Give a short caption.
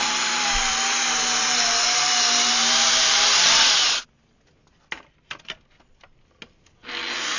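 Festool track saw ripping a sheet of plywood along its guide rail, its motor pitch wavering under load.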